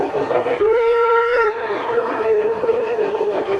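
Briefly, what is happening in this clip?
Steam locomotive 24 009, a two-cylinder 2-6-0, chuffing as it hauls a goods train, and sounding its steam whistle.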